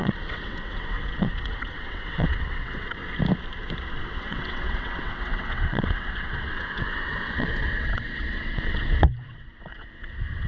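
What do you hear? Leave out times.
Underwater sound picked up by a GoPro in its housing while snorkelling over a reef: a continuous muffled rush and low surging rumble of water, with scattered faint clicks and a steady high hum.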